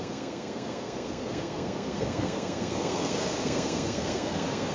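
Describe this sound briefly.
Rough sea surf breaking over and washing around coastal rocks: a continuous rush of churning white water.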